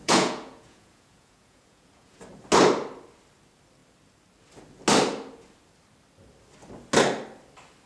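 Four outside crescent kicks in a row, about every two and a half seconds: each a brief swish of the leg and loose trousers through the air ending in a sharp snap.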